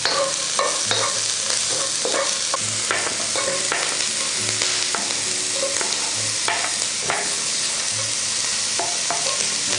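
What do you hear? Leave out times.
Diced mushrooms and vegetables sizzling in oil in a wok over high heat, stirred with a wooden spoon that scrapes and taps against the pan.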